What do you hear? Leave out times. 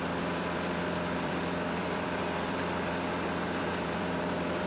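Robin 2120 light aircraft's piston engine and propeller droning steadily in cruise, heard from inside the cockpit.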